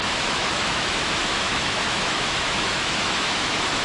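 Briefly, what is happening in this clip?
Waterfall and rushing whitewater.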